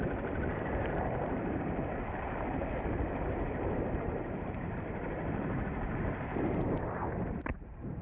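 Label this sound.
underwater water noise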